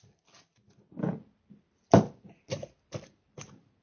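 Slime being squeezed and worked in the hands, giving short sharp pops and crackles, about two a second in the second half.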